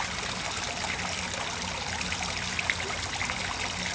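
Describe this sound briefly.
Small garden-pond waterfall trickling steadily into the pond.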